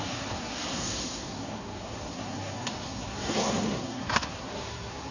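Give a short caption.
Steady machine hum of an Edwards Pearson CNC press brake running powered up at rest.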